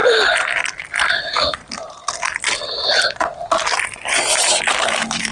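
Close scraping and crackling handling noise as hands rub, grip and turn the lacquered shell of a large hadroh drum, in irregular short bursts.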